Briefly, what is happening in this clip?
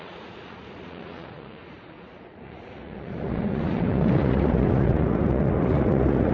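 Rocket launch: a hiss starts abruptly.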